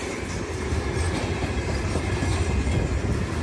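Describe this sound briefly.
Long freight train of hopper wagons and tank cars rolling past at steady speed: a continuous heavy rumble of steel wheels on rail, with repeated clusters of clacks as the wheelsets cross rail joints.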